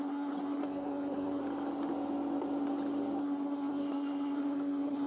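A steady machine hum with one strong low-pitched tone over a light hiss, and a couple of faint clicks.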